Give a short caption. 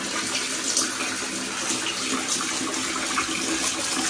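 Water running from a wall tap into a plastic basin.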